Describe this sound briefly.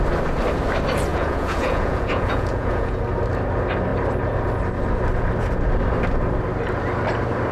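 A ship's engine running with a steady low hum, under scattered short clicks and knocks.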